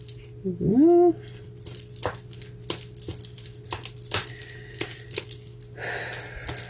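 A deck of cards being shuffled by hand: a run of crisp snaps and clicks, with a longer rustling spell near the end. About half a second in, a voice gives a short rising hum.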